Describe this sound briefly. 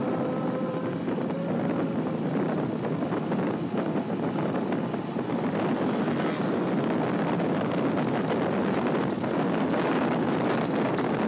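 Steady rush of wind and road noise from a vehicle moving at speed along a paved road.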